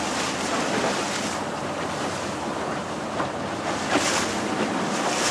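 Small open boat under way, with water rushing and splashing along the hull and wind buffeting the microphone. There are brief stronger gusts of hiss near the end.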